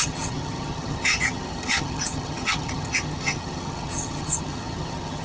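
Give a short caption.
Steel Brause Steno dip pen nib scratching across paper in handwriting: short, irregular scratches and ticks.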